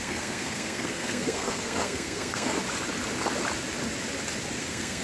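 Steady rush of running water, a stream flowing across a road, with a few faint splashes from hands working laundry in a bucket.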